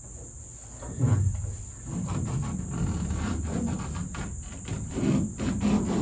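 Hands pressing and rubbing a foil-faced butyl sound-deadening sheet onto a van's sheet-metal door panel, with irregular crinkling, rubbing and soft knocks on the metal starting about half a second in. A steady high insect trill runs underneath.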